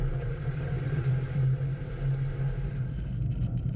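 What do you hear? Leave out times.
Piper PA28-161 Warrior II's four-cylinder Lycoming piston engine and propeller running steadily at low power while the aircraft taxis, a deep drone.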